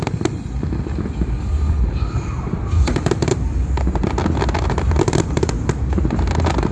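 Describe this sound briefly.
Fireworks display.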